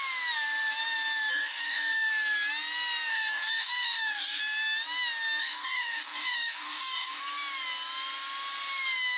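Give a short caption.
Electric plunge router running and cutting round recesses into pine boards. Its motor whine wavers continuously in pitch, dipping and recovering as the bit works through the wood.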